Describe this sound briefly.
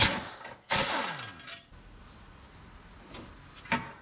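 Metal knocks, clanks and scraping as the lower rear engine mount of a Mitsubishi Lancer Fortis is worked loose and pulled out by hand.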